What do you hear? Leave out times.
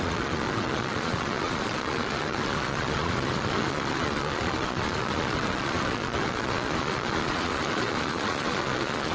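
Heavy monsoon rain pouring steadily, an even hiss.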